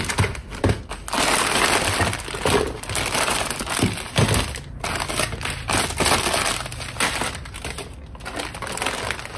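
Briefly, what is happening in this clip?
Plastic wrappers of instant noodle packets crinkling in irregular bursts as they are handled and stacked, with a few light knocks of instant noodle cups being set into a plastic basket.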